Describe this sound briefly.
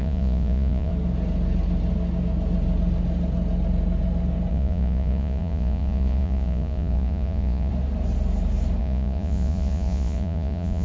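Ship's engine running steadily under way, heard inside the wheelhouse as a constant low drone.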